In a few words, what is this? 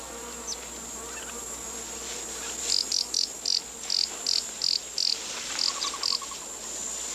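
bird flock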